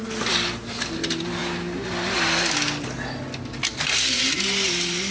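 Hotel window curtains being pulled open: fabric rustling and sliding in two swishes, with a sharp click between them. Steady low tones that hold and step in pitch run underneath.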